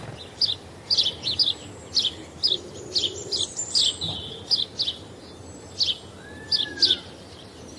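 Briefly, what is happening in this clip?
House sparrow chirping.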